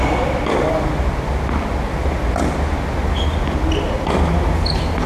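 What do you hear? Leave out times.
Tennis ball struck by rackets and bouncing on the court.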